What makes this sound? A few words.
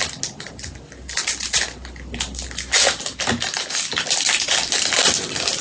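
foil wrapper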